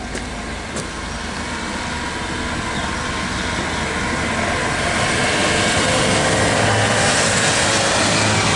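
A car approaching along the road, its tyre and engine noise growing steadily louder over several seconds and loudest near the end as it comes close.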